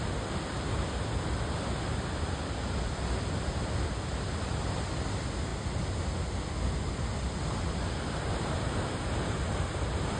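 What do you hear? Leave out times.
Lahar, volcanic mud and debris mixed with rainwater, pouring down a waterfall and over a rocky riverbed: a steady, deep rushing noise that does not let up.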